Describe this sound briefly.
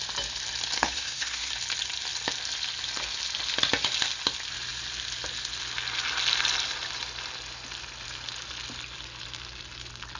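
Bacon slices frying in a nonstick saucepan: a steady sizzle with scattered sharp clicks of tongs against the pan.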